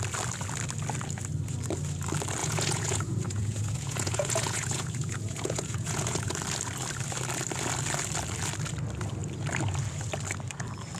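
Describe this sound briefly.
Hands sloshing, stirring and squeezing crumbled sand-cement block in a plastic tub of water, with wet sand crumbling and splashing back in. The sound swells and fades in repeated waves, full of small wet crackles.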